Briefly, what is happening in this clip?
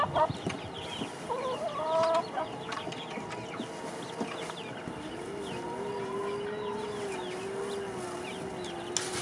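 Chickens clucking.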